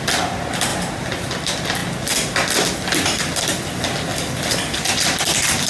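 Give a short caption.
Rustling of a T-shirt being pulled over the head and put on.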